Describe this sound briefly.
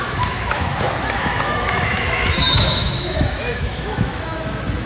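Basketball being dribbled on a hardwood gym court amid indistinct voices.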